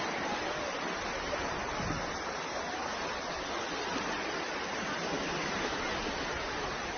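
Steady, unbroken rush of Baltic Sea surf.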